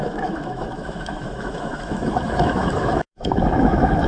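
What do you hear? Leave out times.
Underwater sound of a scuba diver's breathing through a regulator.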